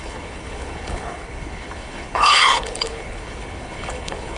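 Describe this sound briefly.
A metal spoon scooping thick creamy sauce out of a ceramic bowl and dropping it onto raw button mushrooms in a glass bowl.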